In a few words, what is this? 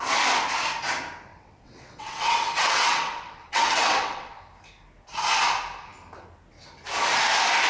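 trowel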